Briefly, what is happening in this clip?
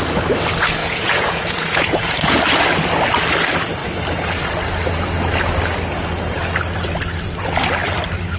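Steady low hum of a boat engine, over gentle swishes and small splashes of shallow water at the shoreline.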